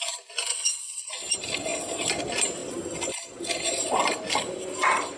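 Manual wheelchair being wheeled along a hard corridor floor, its metal frame giving light clinks and clicks, with a few sharper ticks scattered through, over faint room noise.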